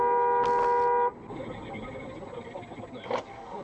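A car horn sounding one steady blast of about a second and a quarter, with two pitches, at a car cutting in close. It is followed by quieter road and engine noise heard from inside the car as it slows.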